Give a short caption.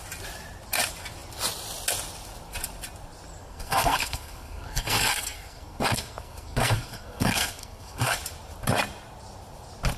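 A shovel working dirt.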